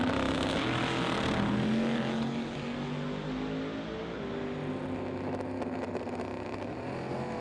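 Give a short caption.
Twin-turbocharged 622ci Chevrolet big-block V8 of a 1969 Camaro Outlaw 10.5 drag car, running hard and revving repeatedly through a burnout and launches.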